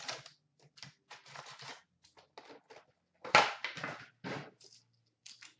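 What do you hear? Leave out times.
Cardboard and wrapping rustling, crinkling and tearing in irregular bursts as a sealed Upper Deck SP Authentic hockey card box is opened and its packs handled.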